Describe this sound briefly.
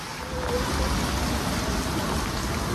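Electric bike motor whirring with a thin steady tone under the hiss of tyres on a rain-soaked path.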